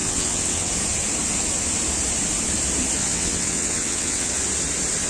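Waterfalls pouring down the rock walls into a river: a steady, unbroken rush of water.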